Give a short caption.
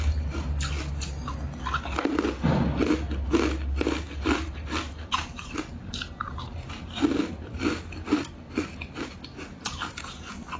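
Close-miked biting and chewing of yellow foam-ice balls: clusters of quick, crisp crunches one after another, over a low steady hum.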